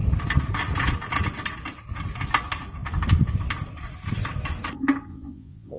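Irregular clicks and knocks of hand tools working on a truck's clutch adjusters, over a low rumble; they thin out about four and a half seconds in, with a few more clicks near the end.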